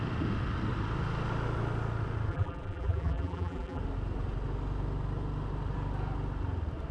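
Honda SH 150 scooter's single-cylinder engine running at a steady cruise, heard from on board with road and wind noise. It eases slightly near the end.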